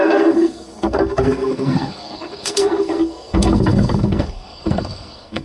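Caulking gun being squeezed over and over as it pushes construction adhesive out onto a plywood panel: quiet strokes and clicks roughly once a second, dying away near the end.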